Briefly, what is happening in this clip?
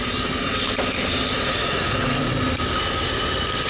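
Street traffic.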